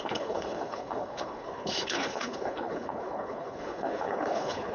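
Many fireworks going off at a distance: a steady din of crackling with scattered pops and bangs. There is a louder half-second burst about two seconds in.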